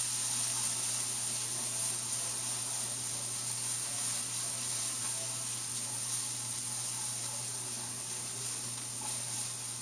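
Peas and corn sautéing in butter in a skillet: a steady sizzle that eases slightly toward the end.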